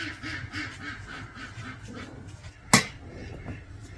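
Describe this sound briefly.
A duck quacking in a quick run of about eight short calls.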